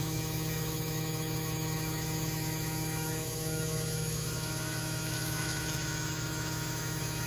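CNC router spindle driving a 3/8-inch end mill through 1/8-inch 6061 aluminum sheet while contouring parts: a steady whine of several held tones over the hiss of the cut.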